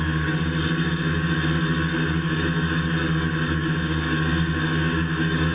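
DJI F450 quadcopter's electric motors and propellers running in flight, a steady multi-tone whine and buzz heard close up from the airframe.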